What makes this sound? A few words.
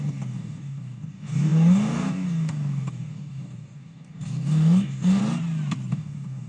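car engine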